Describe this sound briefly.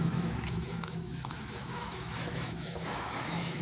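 Quick, repeated rubbing and scratching strokes on a surface, over a low steady hum.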